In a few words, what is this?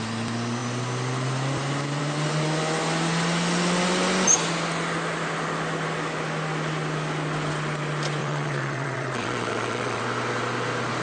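car engine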